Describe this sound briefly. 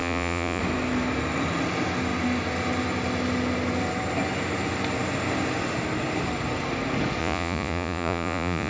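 Doosan hydraulic crawler excavator's diesel engine and hydraulics working steadily as it moves soil and rock on a spoil pile.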